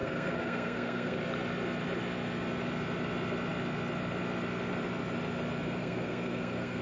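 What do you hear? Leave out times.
Aquarium equipment running: a steady low hum with a faint thin high whine over soft hiss.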